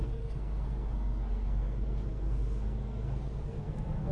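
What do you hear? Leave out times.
A semi-truck's diesel engine runs steadily at low speed, heard from inside the cab as a constant low hum.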